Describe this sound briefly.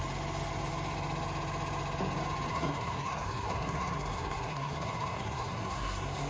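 Side-loading garbage truck's engine running at idle, with the whine of its hydraulic lifting arm as the arm tips and returns a green-waste bin.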